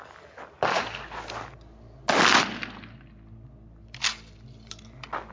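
A single 12-gauge slug fired from a Mossberg 500 pump shotgun, a sharp report with a short echoing tail about two seconds in. A softer thump comes about half a second in, and a single sharp click follows later.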